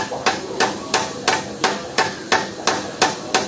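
Light, even metal-on-metal taps, about three a second, driving a new steering-head cone race into a motorcycle frame's head tube with the old race used as a driver. The note of the taps shows whether the race is fully seated.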